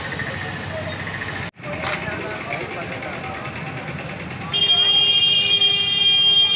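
Busy street noise with voices and passing motorcycles. A loud vehicle horn sounds steadily for about two seconds near the end. The sound cuts out briefly twice.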